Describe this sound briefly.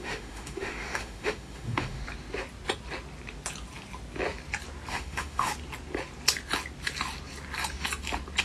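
A person chewing and biting food close to the microphone.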